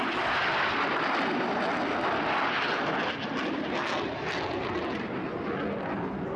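Blue Angels F/A-18 Super Hornet jets flying past, a loud, steady jet-engine noise with a crackle about two and a half to four and a half seconds in.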